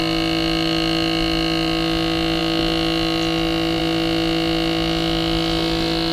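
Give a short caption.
Silence.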